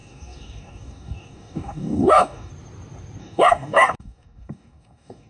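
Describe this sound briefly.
A spaniel barking at a box turtle in short, sharp barks: a single bark.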